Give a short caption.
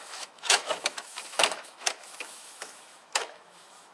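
Vinyl siding panel clattering and clicking against the wall as it is pushed up and snapped into the crimped undersill trim.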